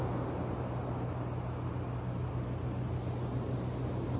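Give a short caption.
Small sea waves breaking and washing up a sandy shore.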